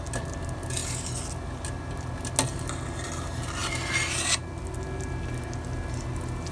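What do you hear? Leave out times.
Cooking pot clatter: a stainless steel stockpot and its glass lid clink and knock a few times over a steady low hum.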